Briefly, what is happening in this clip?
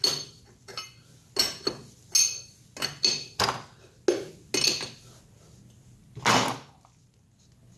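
Steel wrench clinking against the prime valve's hex nut on a Titan 440 airless paint sprayer as the valve is loosened.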